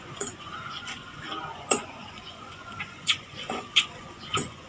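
Metal fork clinking and scraping against a glass plate while twirling noodles, several sharp clinks spaced irregularly.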